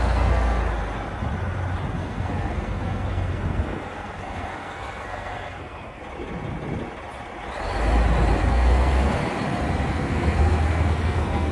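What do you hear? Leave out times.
Oshkosh truck's diesel engine heard from inside the cab as the truck drives.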